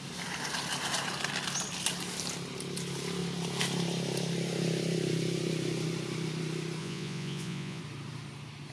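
A distant engine hum that swells for a few seconds and then fades, over scattered rustles and snaps of branches and leaves in the first few seconds.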